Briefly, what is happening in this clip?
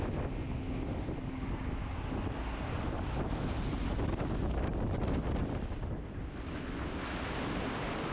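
Wind rushing over the microphone as a log flume boat plunges down its drop.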